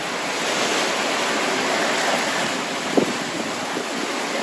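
Steady rush of wind and water around a sailing yacht under way in strong wind, with one brief knock about three seconds in.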